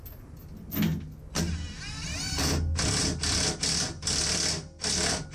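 Cordless impact driver tightening a nut on a safety-chain bolt through the steel tow-dolly frame. Its motor spins up with a rising whine, then it hammers in about six short bursts, one after another, as the nut draws down.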